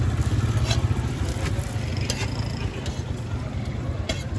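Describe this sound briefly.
Steady low rumble of an idling motor vehicle engine, with scattered short metal clinks and scrapes.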